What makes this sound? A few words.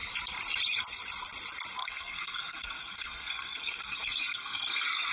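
shishi-odoshi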